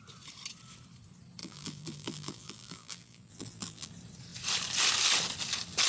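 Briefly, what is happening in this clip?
Dry leaves and brush rustling in four short bursts, with many small crackles and snaps of twigs and leaf litter between them, as a person pushes through undergrowth and works a stick into the ground.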